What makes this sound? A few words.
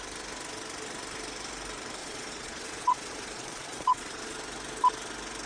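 film projector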